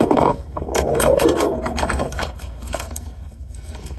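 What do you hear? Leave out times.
Clicks and knocks of a 1983 BMW 733i's dashboard switches and buttons being pressed inside the cabin.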